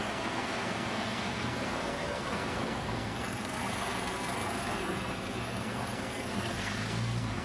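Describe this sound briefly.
Busy city street traffic: Routemaster double-decker buses and black taxi cabs running past, a steady mix of diesel engine rumble and road noise.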